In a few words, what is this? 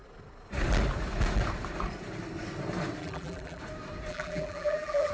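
truck crash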